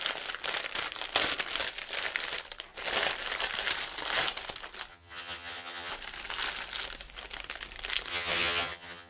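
Thin clear plastic bag crinkling unevenly as hands open it and pull out a rolled strip of plastic-packed diamond-painting drills.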